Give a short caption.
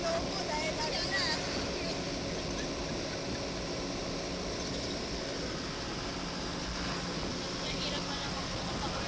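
Engine and road noise inside a moving passenger vehicle's cabin: a steady, loud drone whose low engine note shifts now and then as the vehicle changes speed, with people talking over it.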